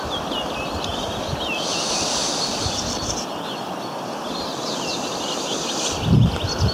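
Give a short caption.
Small birds chirping and singing over a steady outdoor hiss of wind and countryside background.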